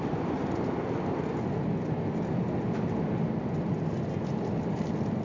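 Steady roar of a jet airliner's cabin in cruise: an even, unbroken rush of engine and airflow noise, heavy in the low and middle range.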